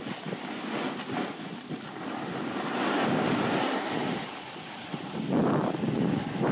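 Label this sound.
wind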